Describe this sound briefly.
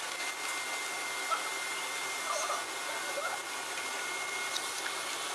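Interior running noise of a moving bus heard from the seats over its rear engine: a steady drone of engine and road noise with a thin, steady high whine on top.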